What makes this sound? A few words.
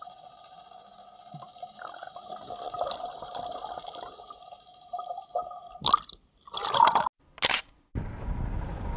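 wind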